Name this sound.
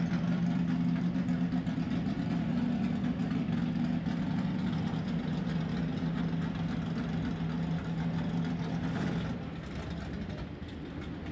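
car engine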